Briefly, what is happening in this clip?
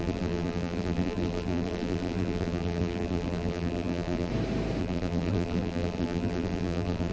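Steady drone of ship's machinery, deep and unchanging, with a thin steady whine above it.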